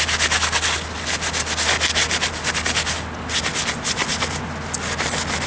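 Paper towel rubbing over the titanium panels of a Firebox Freestyle folding stove in quick scrubbing strokes, wiping them down, with a couple of brief pauses.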